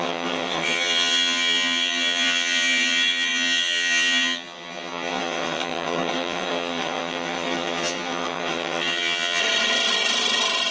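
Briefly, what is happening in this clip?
King Canada wood lathe running while a turning tool cuts a spinning Western red cedar paddle loom, a steady whine with scraping cutting noise.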